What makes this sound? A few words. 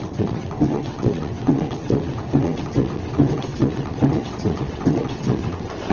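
stationary engine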